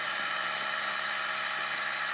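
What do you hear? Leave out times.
Handheld power drill running in long steady stretches as workers fasten the wooden station together.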